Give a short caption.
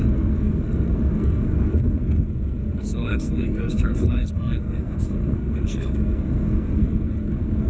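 Steady low rumble of a car's road and engine noise heard from inside the cabin while driving.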